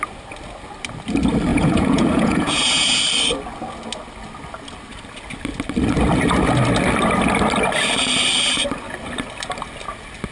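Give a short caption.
Open-circuit scuba regulator breathing underwater, in a slow regular cycle.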